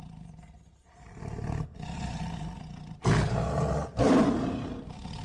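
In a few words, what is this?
tiger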